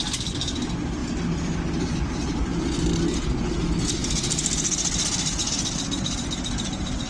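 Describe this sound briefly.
British Rail Class 08 diesel shunter D3937, its English Electric six-cylinder diesel engine running as the locomotive moves away along the track, fading steadily.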